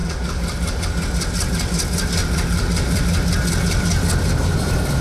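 Diesel locomotive hauling a passenger train as it approaches, its engine running with a steady low drone. A faint thin whine sinks slightly in pitch near the end, and quick light ticking comes through the middle.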